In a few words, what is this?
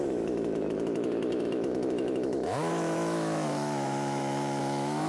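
chainsaw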